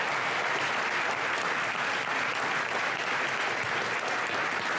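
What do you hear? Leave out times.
Large audience clapping steadily in sustained applause.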